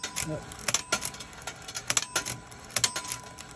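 A string of sharp metallic clicks and clacks from a 1939 ABT Fire and Smoke penny arcade target pistol game, its spring-driven clockwork spinning the reels while the pistol fires a ball at the targets. The shot misses.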